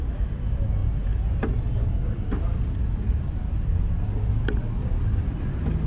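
Low, steady rumble of wind and road vibration on a bicycle-mounted camera riding slowly in city traffic. Four sharp knocks come through as the bike jolts over rough, cracked pavement.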